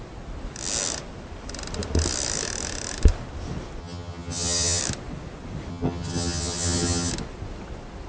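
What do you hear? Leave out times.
Trolling reel ratcheting as line pays out, in short high-pitched spurts that come over and over at uneven intervals.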